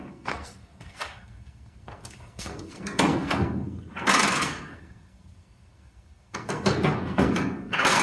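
Emergency-brake linkage of a 1950 Ford F1 being worked: a few light clicks, then two long scraping mechanical sounds of about a second and a half each as the parking brake is applied on the newly fabricated cable and barrel end.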